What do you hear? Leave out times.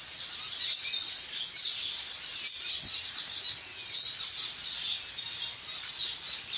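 A flock of small caged finches, zebra finches among them, chirping and chattering without a break in high, short calls.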